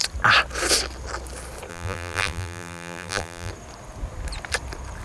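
A person biting and chewing cooked duck, with a few short crunches and mouth clicks scattered through; the loudest crunch comes about half a second in.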